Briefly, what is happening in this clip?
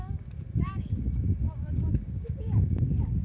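Wind buffeting the microphone as a rough, gusting low rumble. Over it come four short high-pitched calls: one level, one rising and falling, one wavering and one falling.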